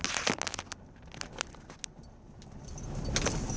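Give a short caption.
A four-wheel-drive truck driving slowly up a bumpy gravel road, heard from inside the cab.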